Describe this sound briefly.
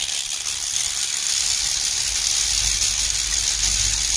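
Steady high hiss of corona discharge from a high-voltage electrostatic corona motor running on its high-voltage module, with a thin steady high whine over it.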